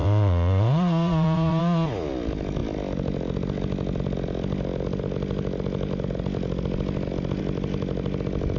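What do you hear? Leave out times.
Stihl chainsaw running continuously while making the felling cuts at the base of a tree trunk. It is revved up and back down several times, with steadier running between the revs.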